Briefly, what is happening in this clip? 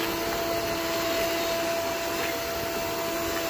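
Electric windshield-wiper drive motors of a remote-controlled lawnmower conversion, fed through an H-bridge, running with a steady two-tone whine as they drive the mower's wheels.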